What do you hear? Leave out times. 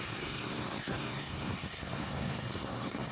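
Angle grinder with a thin metal-cutting disc starting up with a steady high whine.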